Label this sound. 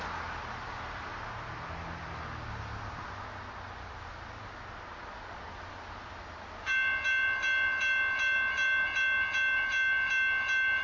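crossing bell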